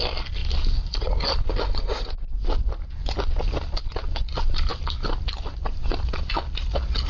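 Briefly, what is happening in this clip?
Close-miked eating: a steady run of crunching bites and chewing, with several louder bites standing out.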